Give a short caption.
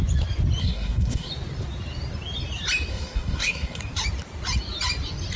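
Small birds chirping here and there in the background.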